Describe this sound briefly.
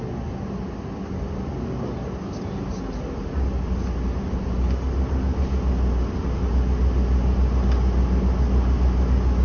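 Inside a city transit bus.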